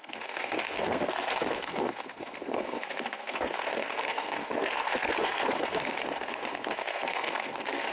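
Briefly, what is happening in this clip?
Nylon shell-suit jacket and trousers flapping in strong wind, a dense, rapid crackle of fabric snapping.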